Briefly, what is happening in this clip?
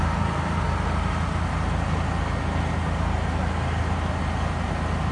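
ANATA AG-6500EA 5 kW gasoline generator running at a steady, constant speed with an even engine hum.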